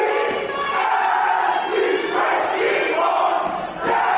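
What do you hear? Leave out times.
Step team performing: loud shouted voices and crowd yelling over sharp stomps and claps.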